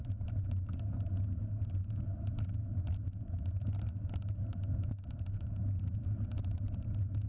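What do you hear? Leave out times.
A bicycle rolling fast over a rough dirt trail, heard through a handlebar-mounted camera: a loud, steady low rumble of wind and ride vibration, with scattered ticks and knocks from bumps in the trail.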